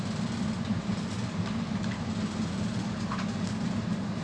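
Steady low rumbling drone of background machinery, even throughout, with a few faint light clicks over it.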